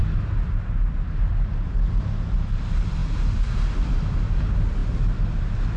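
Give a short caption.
Wind buffeting the microphone with a steady low rumble, over the wash of waves breaking on the shore, which swells a little now and then.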